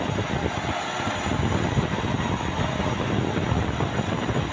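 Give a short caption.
Sawmill band saw cutting steadily through a large timber of dry bengkirai (yellow balau), a very hard hardwood, with a loud, continuous noise from the blade in the wood and the machine running.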